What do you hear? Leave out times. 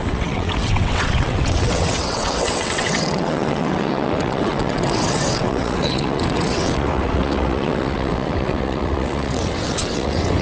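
River current rushing and lapping around the angler's legs, with wind rumbling on the microphone and a few brief sharp ticks.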